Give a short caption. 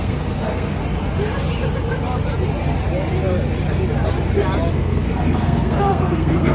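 Busy city-street ambience: a steady low traffic rumble with scattered voices of people passing nearby.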